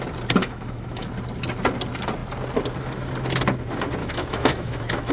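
Quarter- to ping-pong-ball-sized hailstones pelting the car, heard from inside the cabin: irregular sharp knocks, several a second, over a steady hiss of rain and a low hum.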